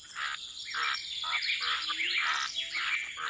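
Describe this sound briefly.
A dense chorus of frogs croaking.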